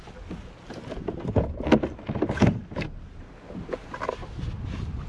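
Knocks and clatter of gear being handled on a plastic fishing kayak as an orange plastic fish-measuring board is pulled out to measure a fish. The knocks are thickest and loudest around the middle.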